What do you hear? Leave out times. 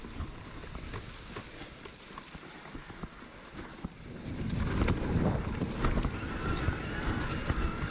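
Wind buffeting a helmet camera's microphone, with the rattle and tyre noise of a Cube Stereo Hybrid electric mountain bike riding over a rough forest dirt trail.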